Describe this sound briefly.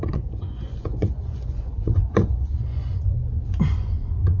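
Irregular light clicks and taps of a screwdriver and fingers on a motorcycle carburettor's metal top cover as its small screws are driven in, over a low steady hum.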